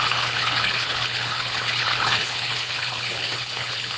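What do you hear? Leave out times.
Chicken pieces frying in hot oil in a pan: a steady, busy sizzle and crackle, with a constant low hum underneath.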